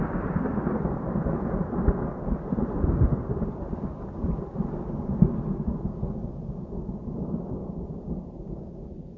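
Thunder in a rainstorm: a long, uneven low rumble that slowly dies away, its higher crackle fading first.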